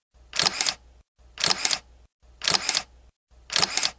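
Camera shutter clicking four times at about one per second, each a quick double click.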